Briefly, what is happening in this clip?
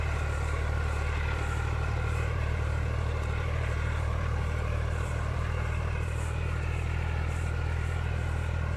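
Ghazi 65 hp tractor's diesel engine running steadily under load as it pulls a mounted disc harrow through the soil, a deep even hum.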